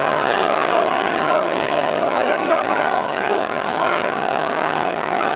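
Arena crowd of many voices shouting and cheering at a steady level during a heavyweight boxing bout.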